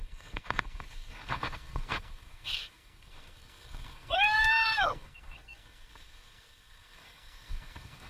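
Waves washing over a rock ledge and wind on the microphone, with scattered sharp clicks and knocks. About four seconds in, one loud high cry, rising then falling, about a second long.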